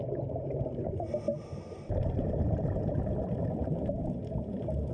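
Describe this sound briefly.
Scuba diver breathing through a regulator, heard underwater.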